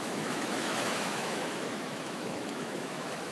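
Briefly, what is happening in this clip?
Small waves washing up on a beach.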